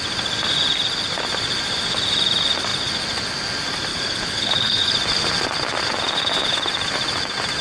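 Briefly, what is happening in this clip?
Night chorus of insects and frogs.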